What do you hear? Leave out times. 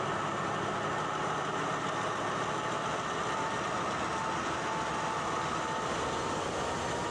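A State Railway of Thailand diesel locomotive running close by.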